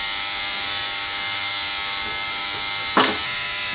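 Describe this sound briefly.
A steady electrical whine of many high tones held together.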